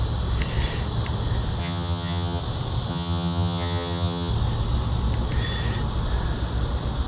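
Steady outdoor ambience of insects buzzing over a low rumble, with a few light clicks.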